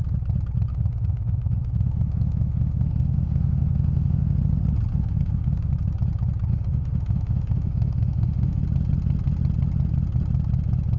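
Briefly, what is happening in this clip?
Harley-Davidson Softail's 124 cubic inch S&S Evo V-twin engine running as the bike rides at low city speed.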